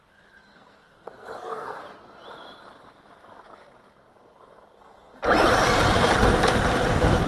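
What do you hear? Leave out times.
Running noise of an RC car picked up by a camera mounted on the car as it drives over packed snow, loud and steady.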